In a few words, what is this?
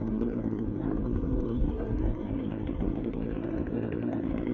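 chainsaw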